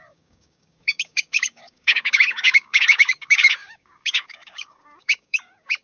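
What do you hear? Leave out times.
Mouse squeaking: short high-pitched squeaks, some single and some in quick chattering runs.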